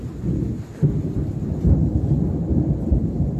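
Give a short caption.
Thunderstorm.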